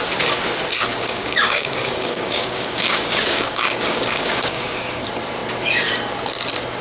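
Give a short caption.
Emery board filing a white-faced capuchin monkey's fingernails: faint, short scratchy strokes at an irregular pace.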